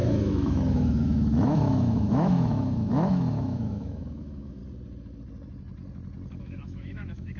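A 1977 Honda CB400 Four's air-cooled inline-four is blipped three times, each rev rising quickly and falling back. The engine then settles to a quieter, steady idle for the second half.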